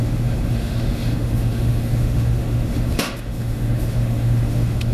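Steady low hum with a background hiss, and a short sharp click about three seconds in and a fainter one near the end.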